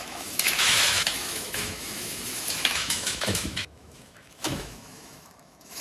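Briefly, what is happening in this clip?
Plastic sacks of dried beans dropped one after another onto a pile on a tiled floor, a quick run of thuds.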